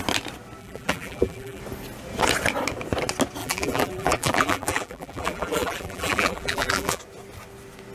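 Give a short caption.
Plastic Plarail toy train rails being handled and stacked: irregular clicks and clattering as the rail pieces knock against each other and the mat, mixed with some crinkling.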